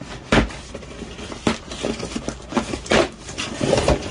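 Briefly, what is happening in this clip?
Cardboard shipping box being opened by hand: tape tearing and flaps and packing material rustling and crinkling, with several sharp knocks.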